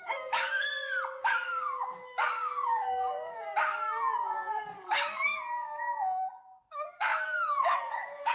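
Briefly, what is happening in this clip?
A border collie and a small shaggy dog howling together.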